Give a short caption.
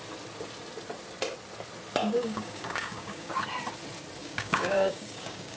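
Steady sizzle of food frying in a pan, with scattered sharp clicks and knocks of kitchen utensils.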